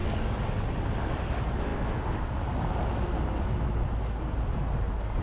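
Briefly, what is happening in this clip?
A motor vehicle running along a road: steady engine and road noise, heaviest in the bass.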